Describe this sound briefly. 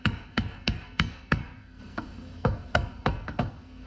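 Hammer tapping the aluminium cold-side (compressor) housing of a Subaru VF30 turbo clamped in a vise, to knock it off the centre cartridge.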